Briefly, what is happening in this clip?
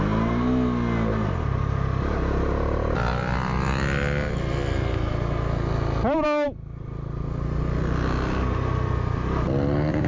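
Bajaj Dominar motorcycle engine pulling and easing off again and again, its note climbing and falling several times.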